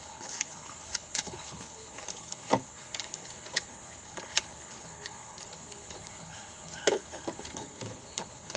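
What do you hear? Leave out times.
Plastic washing-machine housing and parts being handled and fitted by hand.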